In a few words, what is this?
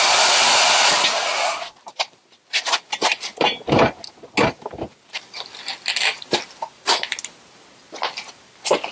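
lathe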